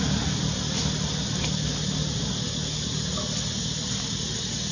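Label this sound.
vehicle engine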